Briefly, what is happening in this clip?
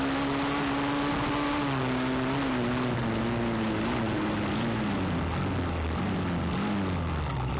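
Small off-road vehicle's engine heard from on board, its pitch rising and falling as the throttle opens and eases.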